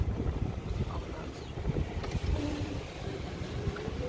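Wind buffeting the microphone through an open car window, an uneven low rumble.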